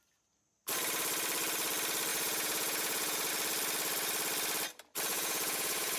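Air impact wrench hammering on the seized hex shaft of a Gravely cultivator gearbox, in two long, loud bursts with a short break about four seconds in. The shaft does not break loose.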